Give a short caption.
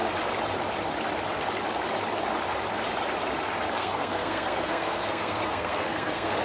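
Jacuzzi Elite series whirlpool tub's jets and air blower running, churning the bath water with a steady rushing of water and air. The tub has just been switched to its variable-speed pulse setting.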